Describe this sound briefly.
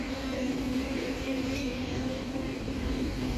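Autorack freight cars rolling past: a steady rumble of steel wheels on rail with a constant low hum and a few clacks.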